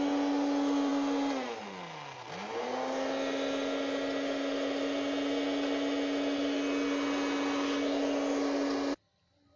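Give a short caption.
Electric countertop blender with a jug of watermelon chunks whirring up to speed, running steadily.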